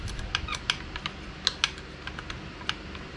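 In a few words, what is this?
bolts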